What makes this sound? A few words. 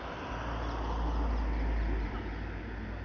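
rumble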